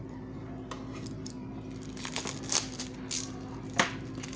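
Plastic shrink wrap on a metal card tin being slit with a utility knife and peeled, crinkling and tearing in scattered crackles, with one sharp knock about four seconds in.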